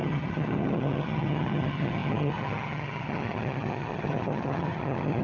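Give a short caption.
Motorcycle riding along a road.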